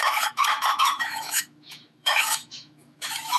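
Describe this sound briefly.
Metal spoon scraping and tapping mayonnaise out of a stainless steel measuring cup: a run of quick scrapes and clinks.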